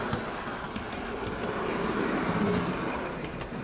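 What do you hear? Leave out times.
Hornby Class 87 OO gauge model electric locomotive running along the track, its motor and wheels making a quiet, smooth hum with faint clicks.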